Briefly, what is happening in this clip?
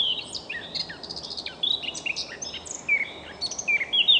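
Eurasian blackcap (Sylvia atricapilla) singing: runs of quick, varied warbling phrases.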